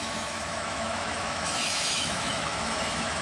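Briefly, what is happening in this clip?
Union Pacific freight train rolling past.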